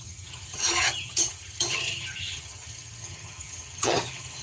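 Steel spoon stirring a bubbling paneer curry in a kadhai, scraping against the pan in a few quick strokes, with one loud sharp knock of the spoon against the pan about four seconds in.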